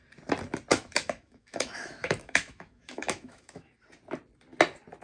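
Plastic packaging on a small bottle being picked at and torn open by hand: an irregular run of sharp clicks and crinkles, with a longer crinkle about one and a half seconds in.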